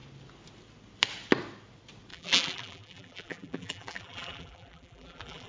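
A juniper branch being cut off: two sharp snaps about a second in, then a louder crack with a rustle of foliage, followed by a few smaller clicks.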